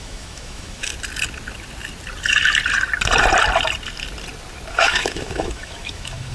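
Water gurgling and sloshing against an underwater camera housing, in three short bursts, the loudest about halfway through.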